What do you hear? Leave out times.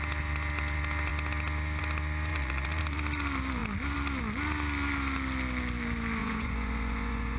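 Open-cockpit race car's engine heard from the driver's seat, driven at speed on track.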